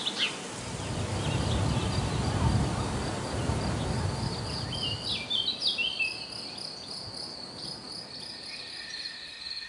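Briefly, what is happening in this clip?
Countryside ambience.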